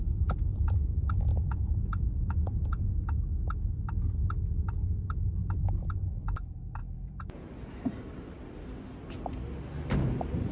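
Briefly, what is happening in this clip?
Inside a car's cabin.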